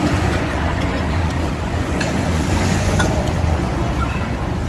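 A steady low engine rumble, like a motor vehicle running nearby, with a few faint clicks over it.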